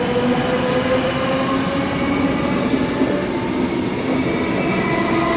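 Suburban electric multiple-unit train moving off along the platform. Its traction motors give a whine of several tones that rises slowly in pitch as it gathers speed, over the steady run of the wheels on the rails.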